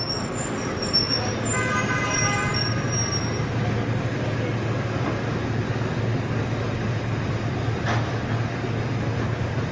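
City street traffic with trams running and a steady low engine or motor hum. A horn-like tone sounds for about a second and a half, about two seconds in.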